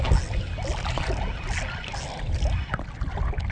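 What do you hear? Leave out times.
Sea water lapping and sloshing against the hull of a small outrigger canoe, with an uneven low rumble of wind on the microphone.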